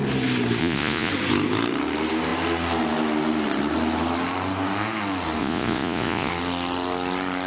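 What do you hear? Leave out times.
Fiat 126p rally car's air-cooled two-cylinder engine driven hard, its revs climbing and falling over and over as it accelerates, shifts and lifts for corners, with a few abrupt breaks.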